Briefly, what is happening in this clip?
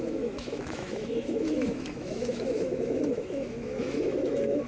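A flock of domestic pigeons cooing continuously, with many low, warbling coos overlapping, and a few short sharp clicks among them.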